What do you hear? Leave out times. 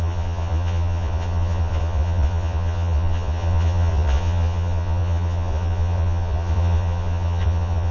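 Steady low rumble of an idling truck engine, unchanging throughout.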